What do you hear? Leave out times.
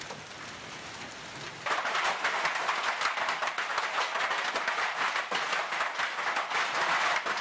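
Heavy hailstorm with rain.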